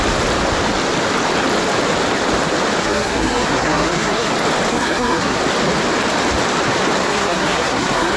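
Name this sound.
river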